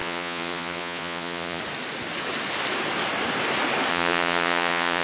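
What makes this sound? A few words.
surf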